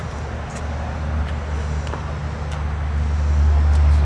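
A car engine running with a steady low rumble that grows louder over the second half.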